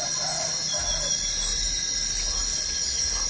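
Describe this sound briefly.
Tropical forest ambience.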